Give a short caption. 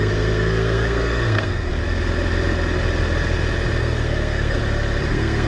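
BMW R1200R LC's boxer-twin engine running on the move, heard from on board over a steady rushing noise. The engine note climbs and falls with throttle and gear changes.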